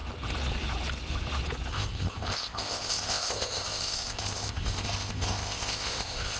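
A machine running steadily with a strong low hum, with a few brief dips in the noise.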